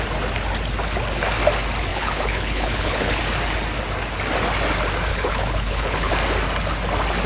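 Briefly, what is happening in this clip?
Small waves lapping and splashing against the rocks of a riverbank, over a steady low rumble.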